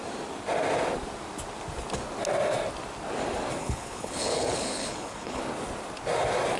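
A person breathing heavily close to the microphone: four breaths, about two seconds apart.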